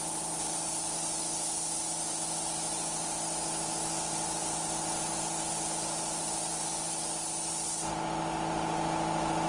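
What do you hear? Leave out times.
Gravity-feed automotive paint spray gun hissing as it lays a control coat of candy base colour on a car's hood, over a steady machine hum.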